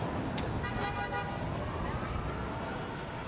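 Street traffic noise with a car horn sounding briefly about half a second in, followed by a vehicle's engine note rising in pitch. The ambience fades toward the end.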